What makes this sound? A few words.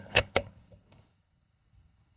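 rifle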